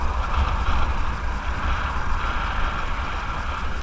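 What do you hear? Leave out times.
Wind buffeting a helmet-mounted microphone as a Scott Aspect 770 mountain bike rolls along asphalt, with a steady hiss of tyre noise underneath.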